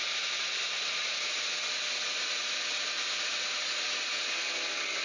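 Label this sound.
angle grinder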